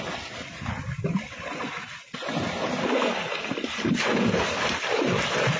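Water splashing and gushing as muddy pond water is scooped up in plastic buckets and poured out, pour after pour, while a pool is bailed dry by hand to expose the fish. It grows louder in the second half.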